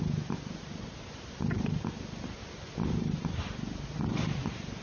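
Tabby-and-white domestic cat purring faintly, in soft pulses a second or so apart.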